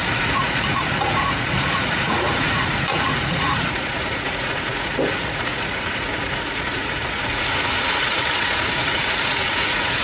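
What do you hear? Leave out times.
Garlic, onion and cherry tomatoes sizzling in oil in a nonstick frying pan, stirred with chopsticks that click and scrape against the pan.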